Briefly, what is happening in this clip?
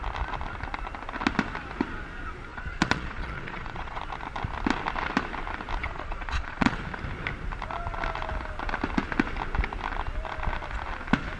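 Aerial fireworks display: shells bursting overhead in repeated sharp bangs and crackling.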